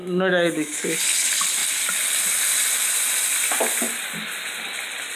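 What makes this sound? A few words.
frying oil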